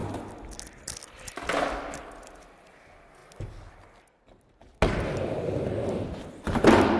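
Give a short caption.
Skateboard rolling on a wooden mini ramp, with sharp knocks from the board hitting the metal coping and landing. It happens in three runs, each cutting in abruptly.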